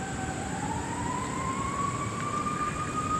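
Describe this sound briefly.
A distant siren wailing.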